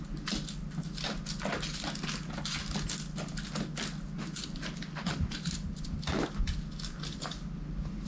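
Irregular crinkly rustling and light clicks of a cat toy being moved about on a rug, with two sharper clicks about half a second in and near two-thirds of the way through, over a steady low hum.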